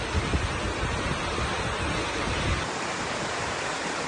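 Strong storm wind rushing through coconut palms and trees, with gusts buffeting the microphone: a steady, loud rush of noise with a low rumble underneath.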